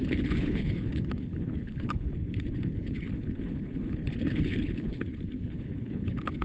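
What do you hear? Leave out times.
Wind buffeting the microphone of a camera on a mountain bike riding fast down a dirt forest trail, with the rumble of the tyres and scattered clicks and knocks as the bike rattles over stones and roots.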